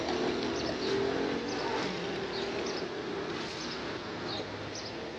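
Street ambience: a vehicle engine running, with birds chirping at short intervals.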